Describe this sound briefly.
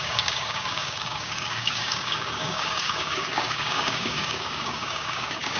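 Vinegar pouring in a steady stream from a plastic half-gallon jug into the tank of a 2-gallon Smith Contractor pump sprayer.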